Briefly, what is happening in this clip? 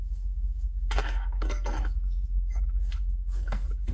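A Mitsubishi LS2-130 industrial lockstitch sewing machine top-stitching through layers of fabric. First come a few soft clicks and fabric handling as the work is repositioned.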